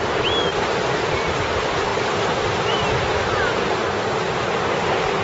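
Steady hiss of surf and wind, with a few faint, short gull calls over it.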